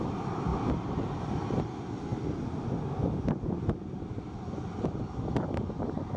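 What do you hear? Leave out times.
Twin rear-mounted turbofans of an Embraer ERJ-145-family regional jet at takeoff thrust, a high whine over a broad jet noise.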